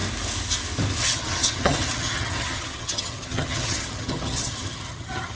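Raw red lentils being stirred with a spoon into onion and spices sizzling in olive oil in a pot: a soft steady sizzle with irregular light scrapes and knocks of the spoon.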